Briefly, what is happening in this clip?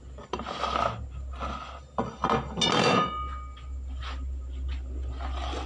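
Metal baking pan clattering and knocking against a board as a cake is turned out of it.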